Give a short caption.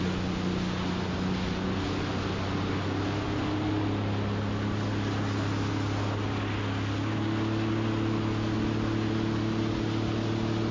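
Jet ski engine running steadily under way, its pitch shifting slightly now and then with the throttle, over the rush of water spray and wind.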